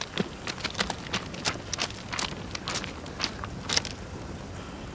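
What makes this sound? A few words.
footsteps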